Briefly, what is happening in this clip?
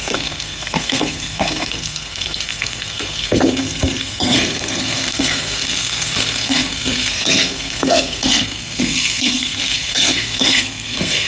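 Sliced onions sizzling in a steel wok, with a metal spatula scraping and clacking against the pan in quick, irregular strokes over a steady frying hiss.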